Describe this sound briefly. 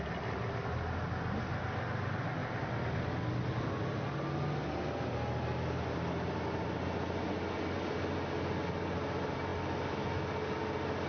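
KiHa 40-series diesel railcar pulling away.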